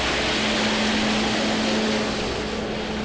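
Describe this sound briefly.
Snow-clearing machines in three sound scenes. First, a tractor with a front rotary sweeper brush: loud rushing noise over a steady engine hum.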